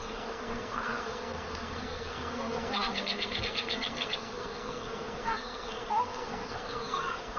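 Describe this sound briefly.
Honeybees foraging on tree blossoms: a steady buzzing hum of many bees. Short chirping notes come and go over it.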